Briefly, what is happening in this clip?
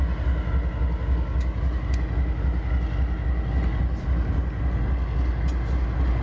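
GE AC44i diesel-electric locomotive engine running with a steady low rumble and a held whine, with scattered sharp clanks from the train.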